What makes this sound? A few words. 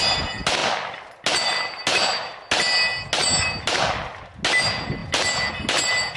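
gunshots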